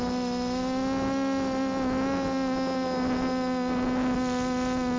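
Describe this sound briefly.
Reptile 500 quadcopter's electric motors and propellers heard from the onboard camera, a loud steady hum.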